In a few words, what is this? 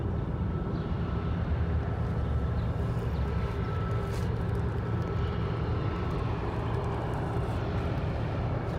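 ambient noise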